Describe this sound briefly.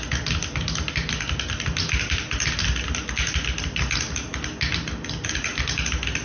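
Continuous typing on a Vertex ARC 60 keyboard: a plateless, gasket-mount aluminium-case build with lubed Drop Holy Panda X tactile switches, no foam, and cherry-profile keycaps, giving a steady stream of keystrokes.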